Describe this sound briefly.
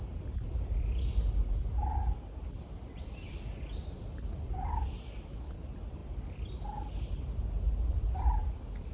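Tropical forest ambience.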